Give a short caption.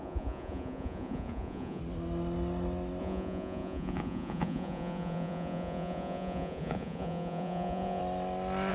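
BMW S1000RR inline-four with an Arrow titanium full exhaust, running alongside at steady cruising speed, with a few brief dips and rises in engine pitch.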